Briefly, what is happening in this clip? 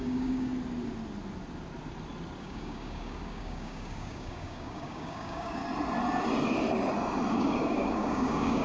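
Electric low-floor tram passing close by.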